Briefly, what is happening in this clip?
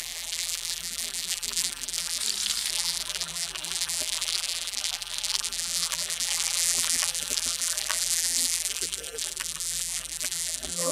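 Sausages sizzling in butter and garlic on a flat steel hot plate over an open fire: a steady frying hiss.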